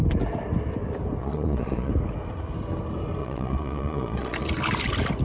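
Wind buffeting the microphone on an open boat: an uneven low rumble with gusts, and faint water sounds.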